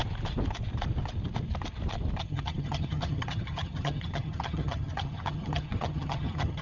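Harness horse's hooves clip-clopping on a gravel road at a steady jogging trot, a quick even beat of several footfalls a second, over a steady low rumble.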